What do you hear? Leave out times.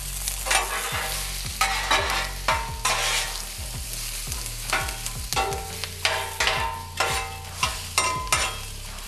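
Chopped onion, bell pepper and carrot sizzling in oil on a hot flat-top griddle. Two metal spatulas scrape and clank against the griddle top as they toss the vegetables, many strikes leaving a short metallic ring.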